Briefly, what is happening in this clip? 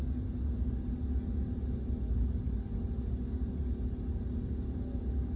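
Airbus A350-900 cabin noise while taxiing: a steady deep rumble from the airliner rolling on the ground with its engines at idle, plus a steady hum.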